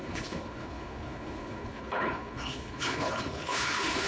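A sharp metallic clink with a brief ring about two seconds in, a lighter clatter a second later, then a tap is turned on and water starts running steadily near the end.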